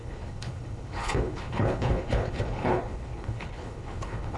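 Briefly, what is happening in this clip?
Metal teaspoon scraping and clicking against a passion fruit shell as the pulp and seeds are scooped out.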